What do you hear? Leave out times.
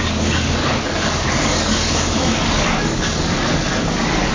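Steady hissing noise over a low rumble, even throughout with no distinct events.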